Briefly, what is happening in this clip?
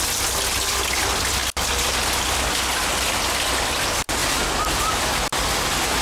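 Steady trickle and splash of running water, as from a garden pond.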